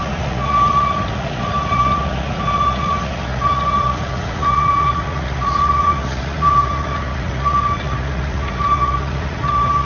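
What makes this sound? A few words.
reversing alarm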